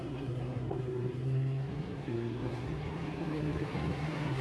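A vehicle engine running steadily in the background, a low hum that grows louder near the end, with a single light click about a second in.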